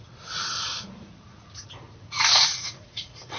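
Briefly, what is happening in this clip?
Close-up chewing of crisp food (raw bitter gourd and fried crackers with rice), a run of small sharp crunches.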